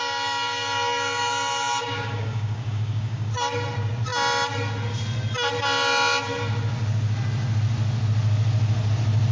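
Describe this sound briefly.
Indian Railways WDP4D diesel locomotive approaching and passing, its engine giving a deep steady hum.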